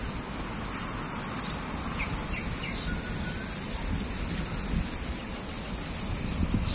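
Steady, high-pitched chorus of tropical insects shrilling without a break, with a faint fast pulse. A few faint short bird chirps sound over it, mostly in the first half.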